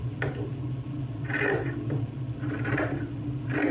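Fabric scissors snipping into a knit sweater: three short, scratchy cuts about a second apart, after a light click.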